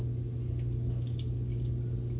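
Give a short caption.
Steady low hum at an even level, with a few faint light taps and clicks.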